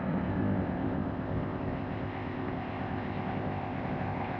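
Sonalika DI-50 RX tractor's diesel engine running steadily as the tractor works through a flooded paddy field.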